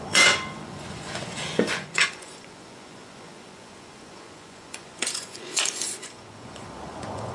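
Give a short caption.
Glass cutter scoring a pane of antique glass.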